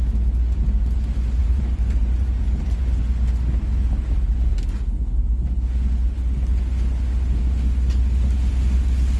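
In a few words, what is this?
truck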